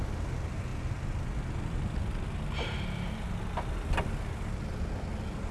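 Toyota Rush's 1.5-litre four-cylinder VVT-i engine idling with a steady, even low hum, running smoothly. A few light clicks partway through.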